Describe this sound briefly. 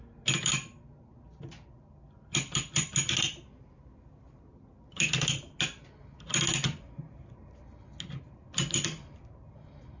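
A ratcheting pipe threader's die head being turned by hand to back it off freshly cut pipe threads. It gives short bursts of rapid metal clicking, about six, with quiet gaps between.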